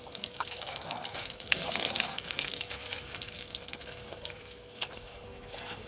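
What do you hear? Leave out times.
African elephants drinking at a waterhole: irregular splashing and trickling of water as they draw it up in their trunks and squirt it into their mouths, over a faint steady hum.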